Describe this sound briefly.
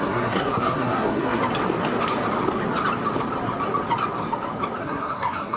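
Kurobe Gorge Railway trolley train running along its narrow-gauge line, heard from aboard: dense rumble and rattle of wheels on rail.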